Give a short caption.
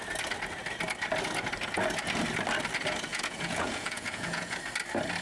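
Running gear of a 1908 Orenstein & Koppel 0-4-0 narrow-gauge steam locomotive clanking and knocking as it rolls slowly.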